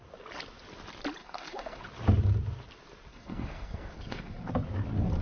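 Canoe moving through choppy lake water, with water splashing and lapping against the hull. Wind buffets the microphone in low rumbling gusts, the loudest about two seconds in.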